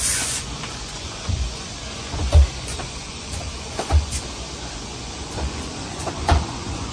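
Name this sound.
footsteps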